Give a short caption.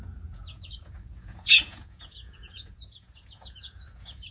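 A flock of young Easter Egger chicks, about three weeks old, peeping steadily in many short, rapid high chirps as they peck at a tray of grass, over a low hum.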